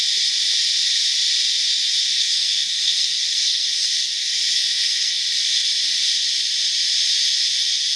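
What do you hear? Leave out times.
Cicadas calling in chorus: a loud, steady, high-pitched drone that never lets up.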